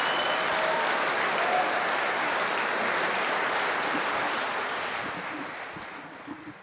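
Audience applauding, a dense steady clapping that fades out over the last few seconds.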